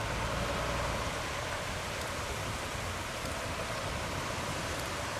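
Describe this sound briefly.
Diesel engine of a Caterpillar log skidder running as it tows a boat trailer out through the surf.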